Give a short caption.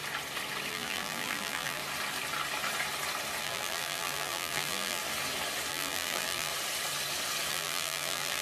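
Marinated chicken pieces deep-frying in hot oil in a frying pan.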